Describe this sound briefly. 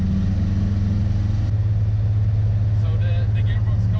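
Cabin sound of a 700 hp Volvo 745 wagon with a big Holset HX40 turbo, its engine droning steadily on the road.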